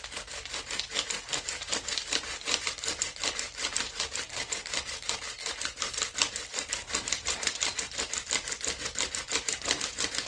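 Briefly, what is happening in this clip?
Wooden bow drill in use: the spindle twisting back and forth in the fireboard under the handhold, a dry, rapid scraping chatter that swells and falls with each stroke of the bow as it grinds for an ember.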